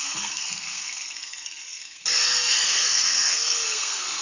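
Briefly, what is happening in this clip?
Hand wire brush scrubbing rust off the thin sheet steel of an old barbecue with quick back-and-forth strokes, the sheet metal ringing under them.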